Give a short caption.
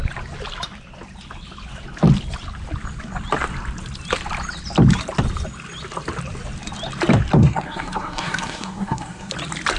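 Kayak paddling: the blades of a double-bladed paddle dip and splash on each stroke.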